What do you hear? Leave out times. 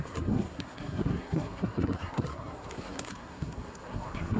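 Hoofbeats of a trotting horse on a sand arena surface.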